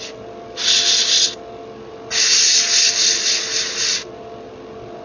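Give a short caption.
Airbrush hissing in short, stop-start bursts as the trigger is worked, laying down a fine, low-flow pre-shade coat.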